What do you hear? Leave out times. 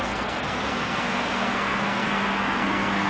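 Large snowblower running steadily at full work, casting snow in a high plume onto a pile, with heavy diesel truck engines running alongside.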